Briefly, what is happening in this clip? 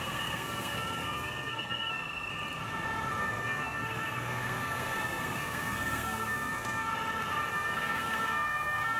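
Police escort sirens sounding as a motorcade passes.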